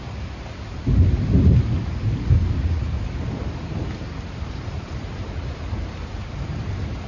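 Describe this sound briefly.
Thunderstorm: steady rain hissing throughout while thunder rolls in several deep rumbles.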